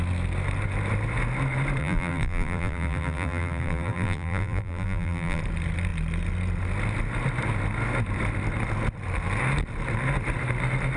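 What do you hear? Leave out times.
Race quad's engine heard from an onboard camera, running hard at high revs, its pitch rising and falling again and again as the throttle is worked through the turns and straights.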